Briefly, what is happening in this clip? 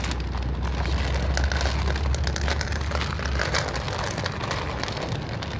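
Plastic zip bag of dry cat kibble crinkling and rustling, with many small crackles of kibble rattling and being crunched, as a hungry cat pushes its head into the bag to eat.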